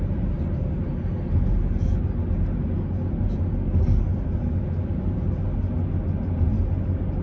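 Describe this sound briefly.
Steady low road rumble of tyres and engine heard from inside a moving car.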